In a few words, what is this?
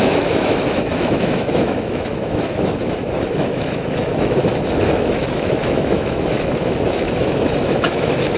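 dirt bike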